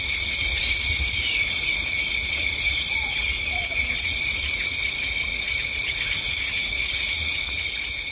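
Night chorus of crickets: a steady high trilling with a chirp that repeats about twice a second, over a faint low rumble, fading out near the end.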